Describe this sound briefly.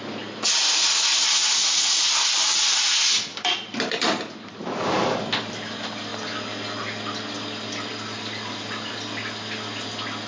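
Haas Minimill CNC mill running with a steady hum inside its enclosure, with a few sharp clicks.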